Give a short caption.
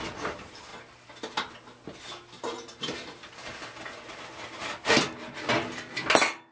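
Metal parts of a Suburban NT-34SP RV furnace clinking, scraping and rattling as they are pulled and twisted loose by hand, with irregular knocks throughout.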